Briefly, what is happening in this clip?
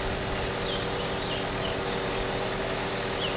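Engine and hydraulics of a van-mounted aerial work platform running steadily as its boom moves, a constant hum, with birds chirping now and then.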